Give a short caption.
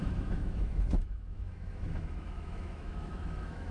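Fiat Panda 4x4 engine heard from inside the cabin while driving on a dirt track.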